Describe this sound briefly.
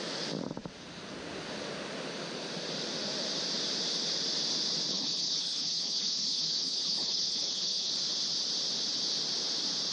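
Fast, swollen river rushing over rocks: a loud, steady wash of whitewater.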